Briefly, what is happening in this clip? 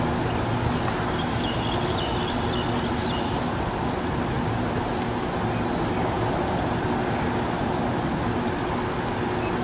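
Steady high-pitched insect chorus, with a few short bird chirps over a low background hum.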